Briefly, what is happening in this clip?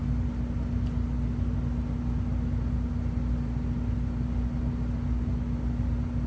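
Steady low machine hum with one constant tone over an even hiss.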